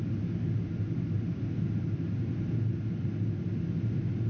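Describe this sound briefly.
Steady cabin noise inside a Boeing 777-200ER on approach: an even, low rumble heard through the fuselage.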